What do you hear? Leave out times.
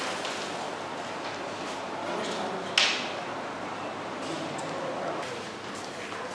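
Indistinct voices of several people talking at once in a room, a steady murmur with no single clear speaker.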